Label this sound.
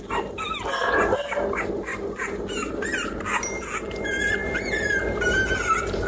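puppy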